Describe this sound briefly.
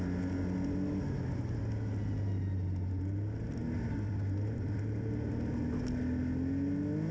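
Snowmobile engine running along a trail, its pitch rising and falling repeatedly as the throttle is opened and eased off.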